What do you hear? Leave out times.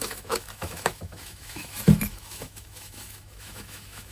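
Bubble wrap crinkling and rustling as hands dig through a cardboard box of wrapped padlocks.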